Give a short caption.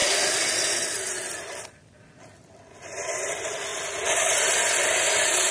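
Dual 380 electric motors and gear drive of a Kyosho Blizzard RC tracked snow vehicle whining and rasping as it pushes its plow blade through snow, the whine rising and falling with the throttle.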